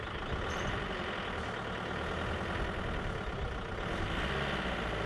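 A car engine running at a steady idle.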